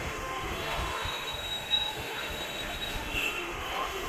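A train moving through the station below, its wheels squealing in one long, steady high note over a continuous rushing rumble.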